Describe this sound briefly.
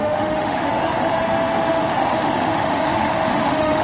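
Loaded Isuzu light truck climbing a steep gravel grade, its engine running with a steady whine that wavers slightly in pitch. It grows louder as the truck draws near.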